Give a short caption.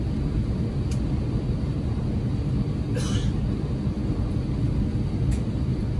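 Steady low rumble inside the cabin of an Airbus A350-900 taxiing on the ground, from its engines at low thrust and the aircraft rolling.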